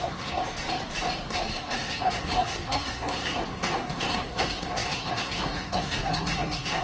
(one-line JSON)
{"title": "Boudhha, Kathmandu, Nepal - Metal-workers beating rhythmically with their hammers", "date": "2014-04-03 08:20:00", "description": "Recorded in the late morning on a sunny terrace, overlooking a street filled with metal-workers. They create intricate rhythmic patterns together.", "latitude": "27.72", "longitude": "85.36", "altitude": "1340", "timezone": "Asia/Kathmandu"}